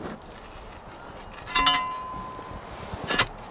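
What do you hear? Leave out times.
Scattered light knocks and clicks of things being handled.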